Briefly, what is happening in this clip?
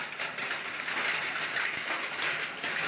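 Hail and rain falling steadily on a concrete yard, a constant hiss. High-pitched voices call out several times over it.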